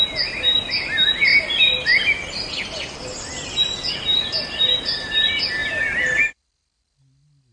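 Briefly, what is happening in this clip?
Forest birds singing and calling, several at once, with chirps and runs of short, evenly spaced high notes.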